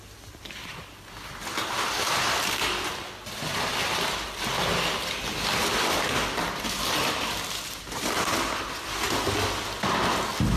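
Brown paper and corrugated cardboard being torn and crumpled off a plastic dustbin, in irregular rustling bursts, with the plastic bag around the bin crinkling as it is handled. A single loud thump comes just before the end.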